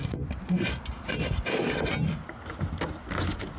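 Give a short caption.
Plastic buckets of a double-bucket bee vacuum being handled: a series of irregular knocks and scrapes, several in a row.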